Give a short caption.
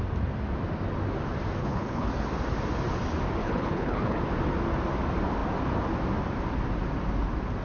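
Steady hum of city road traffic.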